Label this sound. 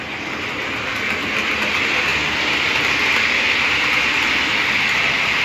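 train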